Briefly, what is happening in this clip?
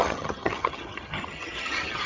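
Ice skate blades scraping and hissing on rink ice in irregular strokes, with sharp clicks scattered through.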